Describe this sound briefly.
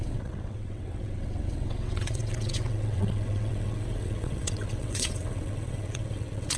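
A car tyre rolling over and crushing something brittle.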